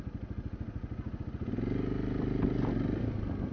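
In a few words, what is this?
motorcycle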